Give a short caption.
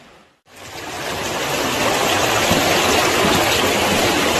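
River water running over stones.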